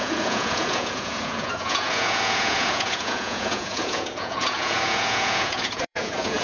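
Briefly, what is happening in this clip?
JUKI MOL-254 industrial sewing machine running steadily.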